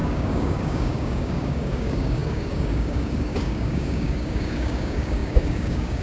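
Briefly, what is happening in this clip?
Steady low rumble of city street traffic: engines and tyres of passing road vehicles.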